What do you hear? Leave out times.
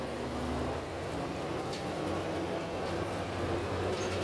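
Interior of a moving city transit bus: the steady drone of the bus's engine and road noise as it drives along.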